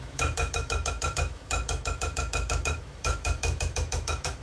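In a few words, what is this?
spoon on whisk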